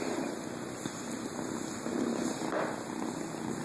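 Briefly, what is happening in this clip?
Young black kitten purring faintly while being stroked, with a few sharp clicks and a brief rustle.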